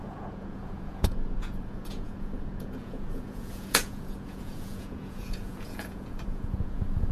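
Clicks and knocks of a tray table being pulled out of a seat armrest and unfolded, with one sharp click about four seconds in the loudest. Underneath, the steady low rumble and hum of an E5 series Shinkansen running.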